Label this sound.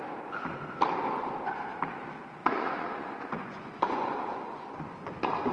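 tennis racket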